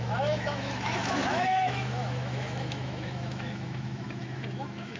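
Raised voices of roadside spectators calling out, loudest about one and a half seconds in. Under them runs a steady low motor-vehicle engine hum that fades away near the end.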